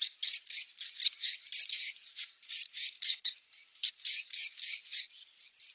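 Swiftlets twittering: a dense run of rapid, high-pitched chirps, several a second and overlapping.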